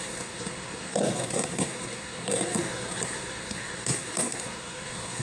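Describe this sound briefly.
A utility knife slitting the packing tape along the seam of a cardboard box: a string of short, sharp cutting and scratching sounds.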